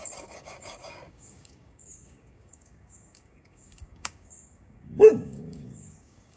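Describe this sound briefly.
Raw beef being cut on a wooden chopping board.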